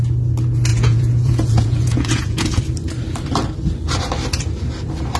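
Trading cards and rigid plastic toploaders being handled by gloved hands, a card being cased: faint scattered clicks and rustles over a steady low hum.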